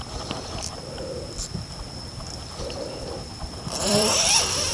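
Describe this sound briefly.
A steady high insect drone with scattered small clicks from handling a spinning reel and rod.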